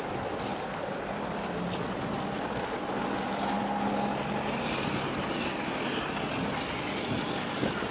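A boat's engine running steadily, a low drone that grows a little stronger around the middle, with wind on the microphone.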